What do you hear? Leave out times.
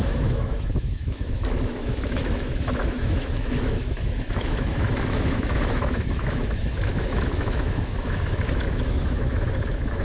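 Mountain bike riding down a dirt bike-park jump trail: a steady rolling rumble of tyres on hard-packed dirt, with wind and many small knocks and rattles from the bike. The rumble drops out briefly a few times.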